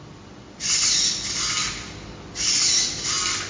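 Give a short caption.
Small servo motors in a 3D-printed robotic hand whirring as they drive the fingers.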